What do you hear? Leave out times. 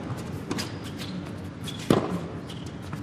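A tennis ball being hit back and forth in a rally.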